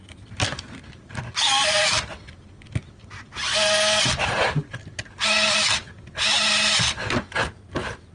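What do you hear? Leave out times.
Light clicks and knocks from handling plastic kit parts and tools.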